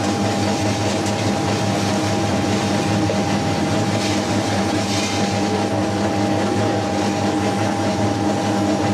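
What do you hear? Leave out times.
Motor-driven naswar mixing machine switched on: it starts at once and runs with a steady hum while its vertical shaft churns the powder in the steel pan.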